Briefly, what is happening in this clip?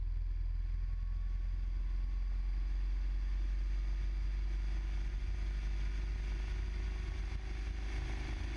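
Motorcycle engine running under way, with a heavy low rumble of wind and road noise, as heard from a camera mounted on the bike.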